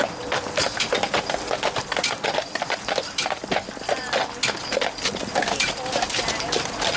Horse and Carriage
I recorded this sound at a wedding. The brides arrived in a white carriage pulled by two white horses. This was recorded directly by my Canon EOSR. So i figured I would contribute What I have. Thanks
carriage, field-recording, gallop, horse, trot